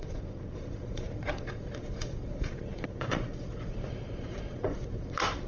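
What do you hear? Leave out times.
Scattered small clicks and taps of a precision screwdriver and screws against the Toshiba Chromebook 2's bottom cover as the screws are put back in.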